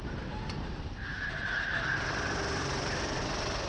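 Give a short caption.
Sodi rental kart's engine running hard at racing speed, heard from on the kart with wind on the microphone.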